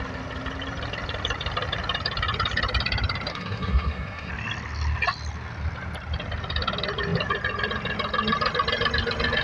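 Massey Ferguson 240 tractor's three-cylinder diesel engine running under load as its front blade pushes loose soil, getting louder as the tractor comes closer.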